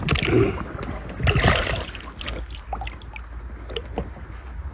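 Water swishing against a small boat, twice in the first two seconds, then a few light knocks of gear on the boat.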